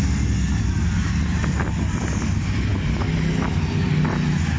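F1 stock car racing engines running on a dirt oval: a loud, steady low rumble of several engines, their pitch shifting as the cars rev.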